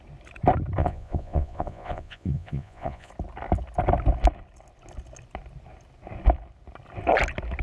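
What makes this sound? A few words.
water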